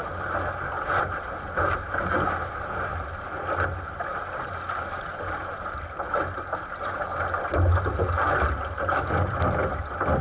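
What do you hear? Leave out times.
Water rushing and splashing along the hull of a 470 sailing dinghy under way, with irregular slaps of chop against the bow and low gusts of wind on the microphone.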